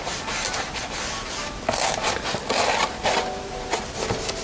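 Rubbing strokes of an applicator spreading wet colour across cardstock, in several scrubbing passes, the sharpest about two and three seconds in.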